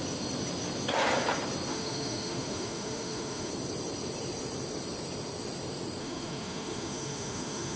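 Steady high insect chorus, with a brief louder sound about a second in.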